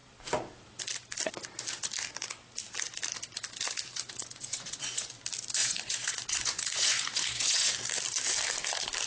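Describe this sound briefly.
Foil wrapper of a trading-card booster pack being crinkled and torn open.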